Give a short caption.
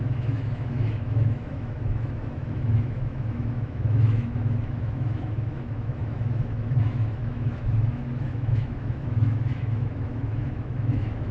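A passenger boat's engine droning steadily with a low hum, heard from aboard while under way, over a steady rushing hiss of water along the hull.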